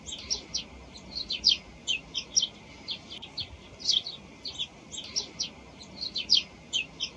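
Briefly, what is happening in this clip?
Eurasian tree sparrows chirping.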